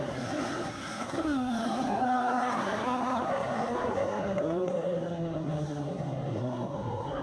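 Two cars at full throttle in a drag race, a turbocharged SEAT León and a Nissan 350Z. The engine note holds a steady pitch, then dips and climbs at a gear change about one and a half seconds in and again near five seconds.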